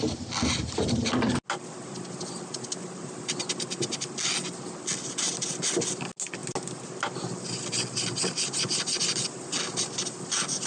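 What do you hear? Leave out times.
Ohuhu marker tip stroking and dabbing on colouring-book paper. It makes quick runs of short scratchy strokes, broken by a few sharper clicks.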